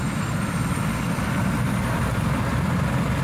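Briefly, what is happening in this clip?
Eurocopter EC145 rescue helicopter running on the ground, a steady turbine whine over rotor noise.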